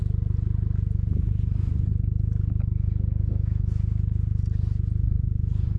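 Honda outboard motor idling steadily, a low, evenly pulsing drone, with a few light clicks and scrapes from handling the line and a freshly caught redfin.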